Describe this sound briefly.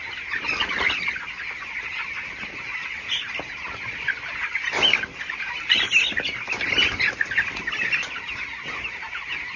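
Continuous massed peeping and clucking of a large flock of broiler chickens, a dense steady chorus with louder single calls standing out now and then.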